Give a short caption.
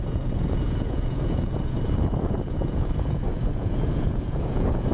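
Engine of an off-road vehicle running steadily while driving across sand, mixed with wind rushing over the microphone.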